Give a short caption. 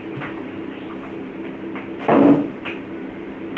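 Large plastic building blocks clicking and knocking as a child handles and presses them together.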